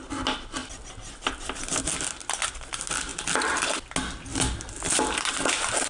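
Kitchen knife slicing red potatoes and an onion on a wooden cutting board: irregular knocks as the blade cuts through onto the board, with crinkling of the dry onion skin.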